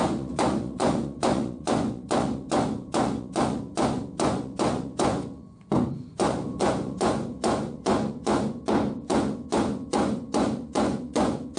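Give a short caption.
Body hammer tapping down the seam of a glued-on sheet-metal wheel-arch patch panel.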